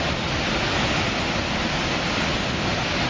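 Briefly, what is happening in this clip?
Steady roar of Niagara Falls' plunging water, with wind buffeting the microphone.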